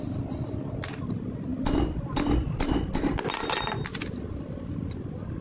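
A quick run of sharp metallic knocks and clinks, about seven in two seconds, starting about two seconds in, over a steady low hum.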